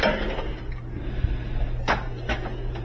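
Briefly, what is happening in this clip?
Handling noise from a thin cable being stretched and routed inside a sheet-metal air handler cabinet.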